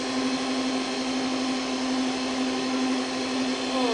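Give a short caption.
Electric mixer running steadily at medium speed, a constant motor hum with a whine above it, its beaters whipping eggs into a foamy sponge-cake batter.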